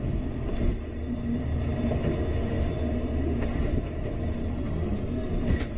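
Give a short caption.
The engines of a Coast Guard 33-foot law enforcement boat running under way, heard inside its enclosed cabin.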